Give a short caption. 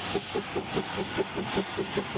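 Narrow-gauge steam tank locomotive starting away with its cylinder drain cocks open: a loud, steady hiss of steam with regular exhaust beats.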